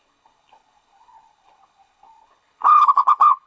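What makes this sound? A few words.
zebra dove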